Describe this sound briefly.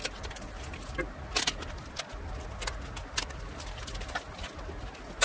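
Thin plastic barrier film crinkling and crackling in scattered sharp bursts as it is handled and wrapped around a pen-style tattoo machine.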